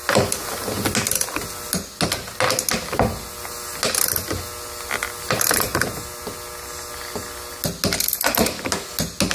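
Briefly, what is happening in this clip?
Click-type torque wrench ratcheting and clicking in short irregular bursts as the nuts on a plastic fuel tank's sending-unit flange are tightened in a star pattern; the wrench's click marks a nut reaching its set torque of 20–24 ft-lbs. A steady low hum runs underneath.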